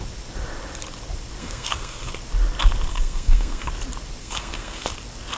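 Footsteps crunching irregularly on gravel as someone walks.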